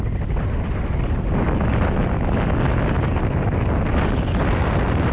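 Wind buffeting the microphone of an action camera mounted on a hang glider in flight: a loud, steady rushing rumble of airflow.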